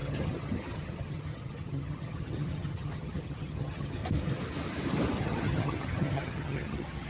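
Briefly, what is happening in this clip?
Sea surf washing on a rocky shore with wind on the microphone: a steady rushing noise.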